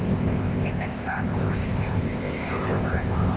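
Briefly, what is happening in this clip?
Steady low drone of a passenger boat's engine heard from inside the cabin, with a constant rushing noise over it.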